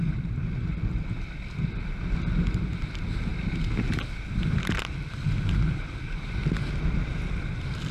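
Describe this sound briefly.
Laser dinghy planing through chop: wind buffeting the microphone over the rush of water and spray along the hull, with a handful of sharp slaps as the hull hits waves.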